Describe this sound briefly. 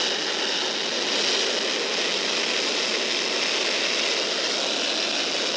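General Electric J79-11B afterburning turbojet running steadily at high power with its afterburner lit.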